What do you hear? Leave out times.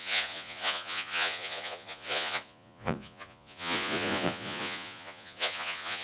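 Foil wrappers of baseball card packs crinkling and tearing as they are ripped open by hand, pack after pack.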